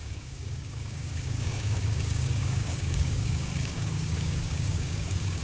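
Shallow rocky creek running: a steady rushing of water with a strong low rumble, a little louder from about one and a half seconds in.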